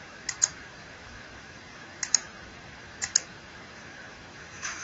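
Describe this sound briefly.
Clicks of a computer pointing-device button.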